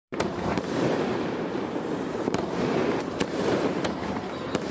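Fireworks crackling densely, with sharp pops scattered through, starting suddenly out of total silence.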